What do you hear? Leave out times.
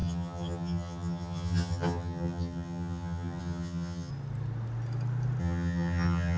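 Street traffic passing.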